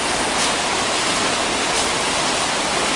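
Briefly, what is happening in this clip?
Shallow river rushing steadily over rocks, with a few faint splashes as water is thrown from buckets over bathing elephants.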